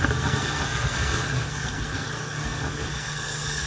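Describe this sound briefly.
Small ferry boat under way: its engine running steadily under the rush of water and wake, with wind buffeting the microphone. A few short thumps break through now and then.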